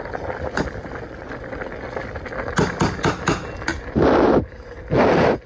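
A metal spoon knocking against a stainless steel pot of cabbage: four quick sharp taps a little past the middle, then two short bursts of scraping noise and another tap at the end.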